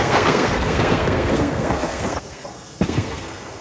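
Fireworks going off: a loud, dense run of bangs and crackles that drops away about two and a half seconds in, then one sharp bang about three seconds in.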